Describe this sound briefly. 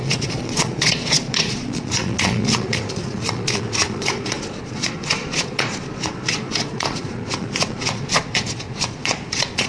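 A deck of rainbow-edged oracle cards being shuffled by hand.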